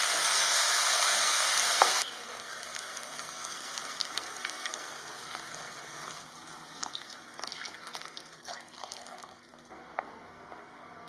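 Shallots, tomatoes and dry chillies frying in oil in a pan, sizzling loudly; about two seconds in, the sizzle drops away suddenly as cooked toor dal is poured over them, leaving a quieter simmer with scattered soft clicks and pops as the spatula stirs.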